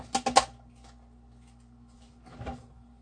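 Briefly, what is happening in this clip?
Metal fork and spatula clinking and knocking against a ceramic plate and a pan: sharp clinks in four quick groups.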